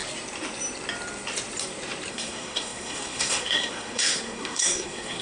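Forks and spoons clinking and scraping against plates and bowls as people eat, with three louder, ringing clinks in the last second and a half.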